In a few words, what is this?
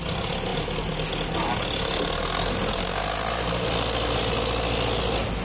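tractor engine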